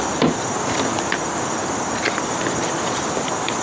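A small cardboard box being opened and a plastic charge controller with its wires lifted out: a few sharp clicks and taps, about one a second, over a steady high insect chorus.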